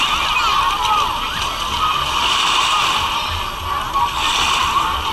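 Crowded beach: a mix of many distant voices and children's shouts, over small waves washing and splashing at the shoreline that swell up twice.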